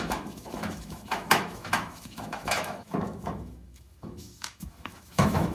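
A screwdriver backing a screw out of the sheet-metal lower front panel of a Whirlpool dryer: an irregular run of scrapes and clicks, with a louder cluster of knocks near the end as the panel is taken hold of.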